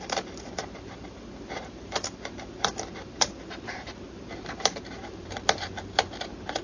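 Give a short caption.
Hobby knife cutting into the foam wing of a model jet: irregular small sharp clicks and scratches as the blade works through the foam.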